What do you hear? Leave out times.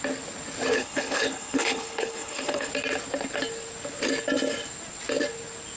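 An empty metal milk-powder tin being handled on sandy ground: a run of irregular metallic clinks and scrapes with a faint ring.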